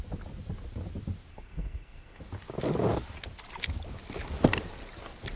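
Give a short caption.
Handling noise in an inflatable PVC boat: low knocks and rubs of the rod and gear against the boat.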